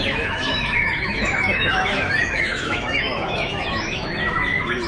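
Several caged white-rumped shamas (murai batu) singing at once: a dense, unbroken stream of overlapping, quickly gliding whistled phrases.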